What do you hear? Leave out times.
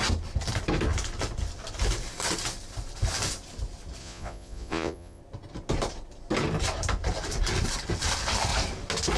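A shrink-wrapped cardboard box of trading-card packs being cut open and unpacked: plastic wrap rustling, cardboard flaps scraping, and several knocks of the box and packs against the table.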